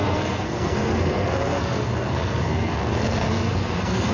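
The engines of many demolition derby cars running and revving together at once, a steady mixed engine noise with pitches rising and falling.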